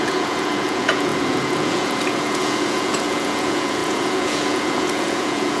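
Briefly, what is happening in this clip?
A pot of canned peaches in buttery syrup simmering on the stove, giving a steady bubbling hiss, with a steady low hum under it and a few faint clicks.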